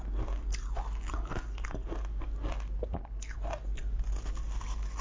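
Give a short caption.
Close-miked crunching and chewing of mouthfuls of shaved ice: a dense, irregular crackle of small crunches that never lets up, with a metal spoon digging into the ice in the bowl.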